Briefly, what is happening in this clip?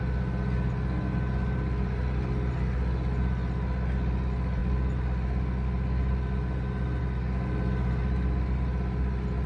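Zetor 6211 tractor's diesel engine running steadily under load while pulling a plough through the soil.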